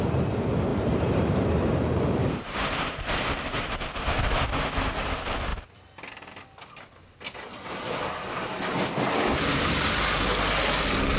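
Vehicle noise: a low rumble, then a quieter gap about halfway through, then a truck engine and a scraping hiss growing louder, from a snowplow truck pushing snow. The sound changes abruptly a few times.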